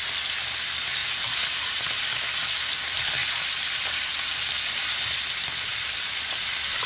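Slices of whitetail venison backstrap and tenderloin sizzling as they brown in hot olive oil in a cast-iron skillet: a steady frying hiss with small scattered crackles.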